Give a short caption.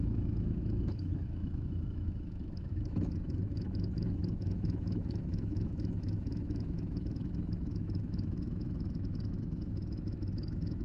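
A boat's outboard motor idling steadily.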